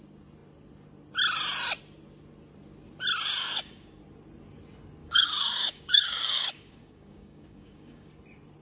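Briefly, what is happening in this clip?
Young Alexandrine parakeet calling.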